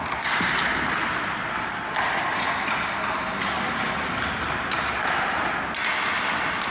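Ice hockey skate blades scraping and carving on the ice, the hiss starting up sharply several times, with sharp clacks of sticks and pucks in between.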